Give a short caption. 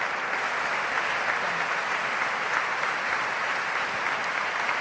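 Large audience applauding steadily, a long ovation of dense clapping that keeps up throughout.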